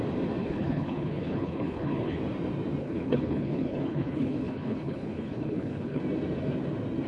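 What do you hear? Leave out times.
A long freight train's cars rolling past close by, giving a steady rumble and clatter of wheels on the rails.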